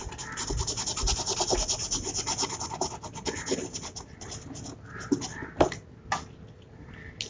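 Colouring scratching back and forth on paper: a quick, even run of strokes, several a second, for about three seconds, then a few scattered scratches and taps.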